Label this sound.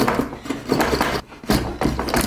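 router plane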